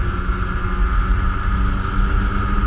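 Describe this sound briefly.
Snowmobile engine running steadily at cruising speed on a groomed trail.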